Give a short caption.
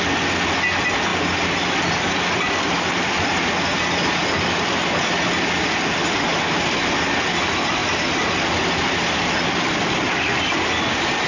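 Sandvik tracked mobile screening plant working crushed limestone: a steady, loud, dense clatter of diesel power pack, vibrating screen and stone pouring off its conveyors onto stockpiles.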